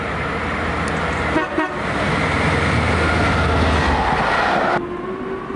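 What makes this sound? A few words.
train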